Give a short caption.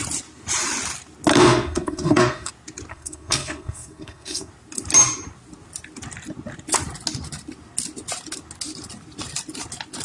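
Hand-lever graphic punch cutting printed paper for buttons.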